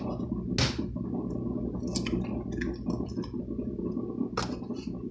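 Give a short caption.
Raw eggs being cracked open into a bowl: about half a dozen sharp taps of eggshell against a hard edge, some coming in quick pairs. A steady low hum runs underneath.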